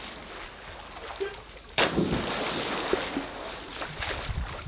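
Pool water splashing and sloshing right at a camera sitting at the water's surface. A sudden louder splash comes about two seconds in as someone jumps into the pool, and the churned water then keeps splashing.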